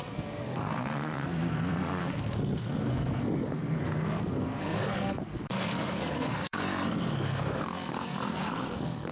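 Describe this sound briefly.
Motocross dirt bike engines running on a track, revving up and dropping back repeatedly as the bikes accelerate and pass, with more than one bike heard at times.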